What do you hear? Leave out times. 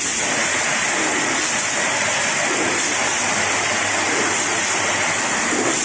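Automatic mini gas canister filling and capping line running: a steady, loud hiss of compressed air and machine noise.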